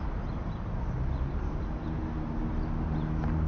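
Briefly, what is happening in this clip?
Street traffic noise on a city avenue.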